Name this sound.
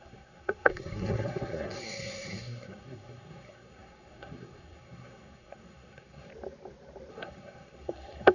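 water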